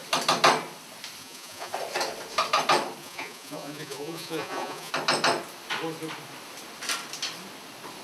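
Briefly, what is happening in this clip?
Kitchen clatter: a utensil knocking and scraping against a frying pan and pots.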